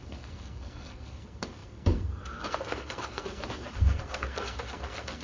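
Shaving brush scrubbing lather over a scalp: a soft, scratchy crackle of the lather being worked, starting about two seconds in.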